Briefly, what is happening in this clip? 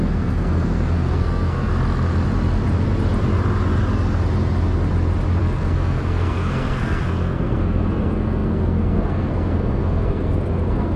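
Yamaha Mio scooter's small single-cylinder engine running while riding, its pitch shifting as the speed changes.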